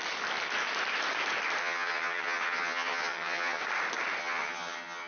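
Audience applauding, many hands clapping together, dying away near the end.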